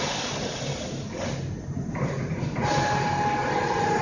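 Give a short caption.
Golf cart running slowly in reverse: a steady hum and hiss.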